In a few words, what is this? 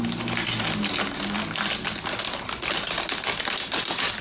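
paper wrapping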